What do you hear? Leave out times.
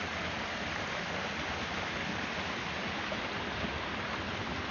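Mountain stream rushing over boulders in small cascades.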